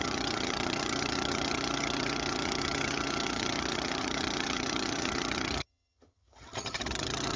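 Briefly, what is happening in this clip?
Small petrol engine of a portable water pump running steadily while pumping water for irrigation.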